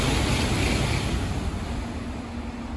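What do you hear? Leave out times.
N700-series Shinkansen trains passing through the station at speed.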